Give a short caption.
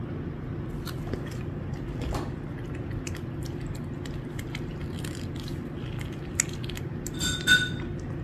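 Tabby cat licking a creamy squeeze-up treat from its tube: faint, small wet licking clicks over a steady low hum.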